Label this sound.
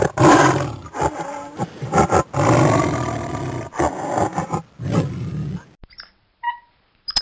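tiger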